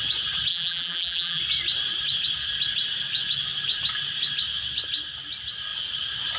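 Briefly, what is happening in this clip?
Outdoor wildlife ambience.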